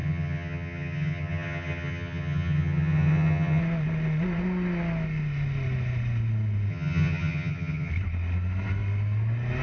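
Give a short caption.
Motorcycle engine running hard, heard from on board the bike. Its pitch climbs and falls repeatedly as the rider accelerates out of corners and backs off into them, over a steady rush of wind.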